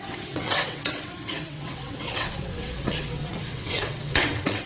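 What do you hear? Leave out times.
Diced potatoes sizzling as they fry in oil and spice paste in a metal kadhai, while a metal spatula stirs them and scrapes the pan in repeated sharp strokes.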